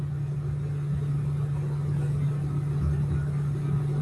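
Steady low hum with a faint hiss underneath, unchanging throughout.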